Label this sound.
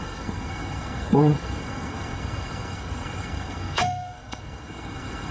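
air rifle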